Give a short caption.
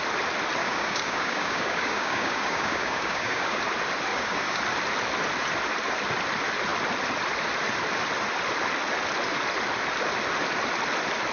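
Steady rush of a flowing river.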